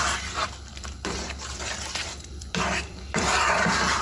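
Red silicone spatula stirring a thick étouffée in a stainless steel pan, with stirring strokes in the sauce and a few sharp knocks of the spatula against the pan, one about a second in and two near the end.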